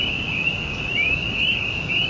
Canada Geese come out of the dark to fly over our heads and into the lake. You can hear the trout jumping and the winnowing of the Snipe overhead. Location, Gareloach Lake, Pictou Co.